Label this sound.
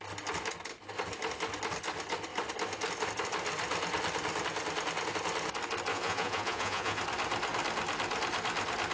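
sewing machine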